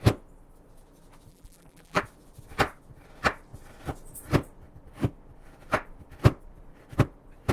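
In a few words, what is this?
knife cutting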